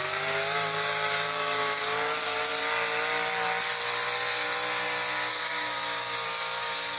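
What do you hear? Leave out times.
Small-block V8 pickup truck pulling a weight-transfer sled at full throttle.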